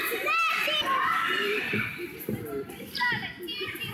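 Children's shouts and chatter in a gymnasium, with two short high-pitched squeals, one about half a second in and one just after three seconds.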